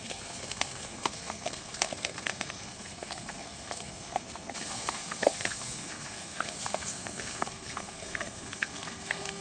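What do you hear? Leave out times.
A herd of collared peccaries moving through the undergrowth below: many scattered sharp clicks and snaps with rustling in the leaf litter, the clicks typical of peccaries clacking their teeth.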